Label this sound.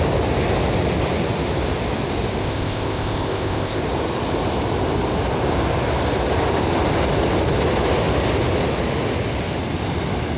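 ocean waves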